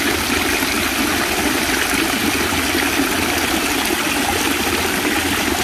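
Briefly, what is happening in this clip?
Several thin streams of water falling from mossy rocks into a shallow pool, a steady trickling and splashing.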